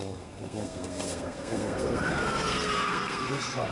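A road vehicle passes close by. Its noise swells to a peak a little past halfway, while a whining tone falls steadily in pitch as it goes past.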